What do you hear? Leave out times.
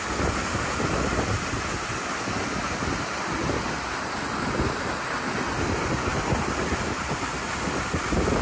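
Steady rushing and splashing of a riverboat's paddlewheel churning the river, with wind buffeting the microphone in gusts.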